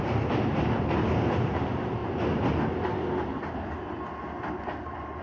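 Suburban electric local train (EMU) running past on the rails, its wheels clacking over the rail joints. The sound fades from about halfway through as the last coaches draw away.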